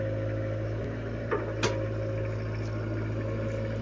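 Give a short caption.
Hydraulic excavator's diesel engine running steadily as it loads soil into a tractor trolley, with a steady higher tone over the low hum.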